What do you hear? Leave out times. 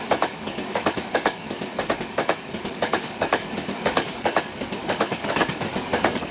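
An express train hauled by an Indian Railways WAP-7 electric locomotive passes at speed, its LHB coaches' wheels clattering over the rail joints in a fast, continuous run of clicks.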